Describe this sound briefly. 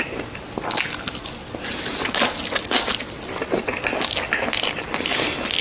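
Close-miked eating of spicy stir-fried instant noodles: slurping noodles off chopsticks and chewing, with many wet mouth clicks and smacks.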